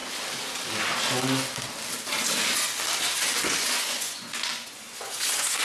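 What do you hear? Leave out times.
Styrofoam packing peanuts and plastic bubble wrap crunching and crinkling as hands dig through a packed cardboard box, in an uneven run of crackles and rustles.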